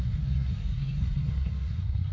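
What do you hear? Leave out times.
Thin, high whine of an 80 mm electric ducted fan on a Freewing JAS-39 Gripen RC jet during a slow high-alpha pass. Its pitch steps slightly a couple of times with throttle, over a heavy, steady low rumble.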